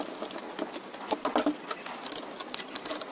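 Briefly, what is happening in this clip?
Small metallic clicks and light rattling as parts on the gear head of a cordless angle grinder are handled.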